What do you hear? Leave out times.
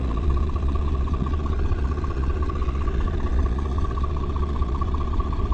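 Tractor diesel engine running steadily, with a constant whine over a low rumble.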